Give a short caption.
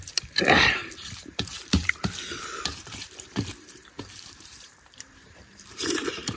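Wet eating sounds: fingers squishing and mixing rice with chicken curry, with lip smacking and chewing of chicken leg, a dense irregular run of small wet clicks and squelches.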